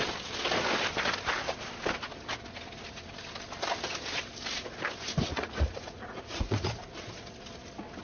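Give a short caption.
Foil-faced insulation spacer strips being handled and fitted to a water heater tank.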